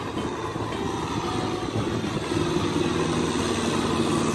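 Kubota M6040SU tractor's diesel engine running steadily under load while tilling a flooded rice paddy. It grows louder in the second half as the tractor comes close.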